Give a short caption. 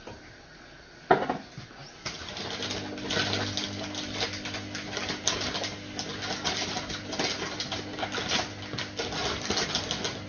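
Seasoned water and sauce in a wok sizzling and bubbling on a gas hob.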